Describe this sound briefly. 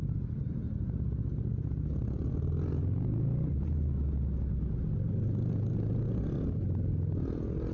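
Yamaha MT-07's 689 cc 270-degree parallel-twin engine and exhaust running at low revs while riding at low speed.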